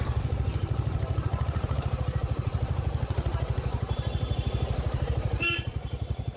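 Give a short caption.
Riding on a motorbike in street traffic: a steady low engine rumble mixed with wind buffeting on the microphone.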